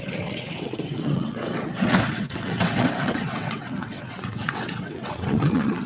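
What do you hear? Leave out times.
Vehicle engines running on the move: a motorcycle travelling close behind a dump truck on a wet road, with a continuous rumble that swells and dips.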